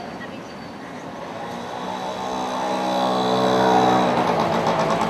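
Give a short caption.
A motor vehicle driving past on the street.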